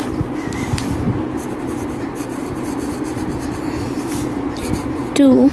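A pen writing on ruled notebook paper in short scratching strokes, over a steady low hum.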